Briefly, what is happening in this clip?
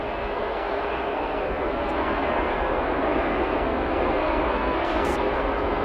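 Boeing 737 MAX 8's CFM LEAP-1B jet engines at taxi power: steady engine noise with one held tone, growing gradually louder as the airliner taxis past.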